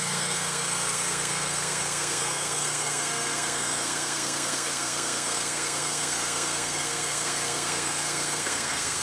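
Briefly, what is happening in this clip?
Wood-Mizer LT15 Go portable bandsaw mill running steadily at high throttle, its band blade sawing a hemlock log into siding boards.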